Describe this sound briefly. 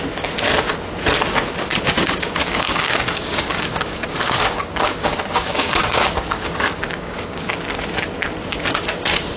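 A large sheet of origami paper being handled and folded on a table: irregular rustling and crinkling of the paper as it is turned and creased.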